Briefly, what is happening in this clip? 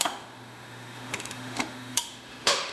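Irregular sharp metallic clicks and clinks from a hand wrench as the hex-socket bolts on a gear pump's end plate are tightened to 40 foot-pounds, over a steady low hum.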